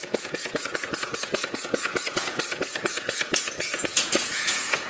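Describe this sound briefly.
Thermite rail-welding gear at work at a rail joint: a steady roaring hiss of running machinery.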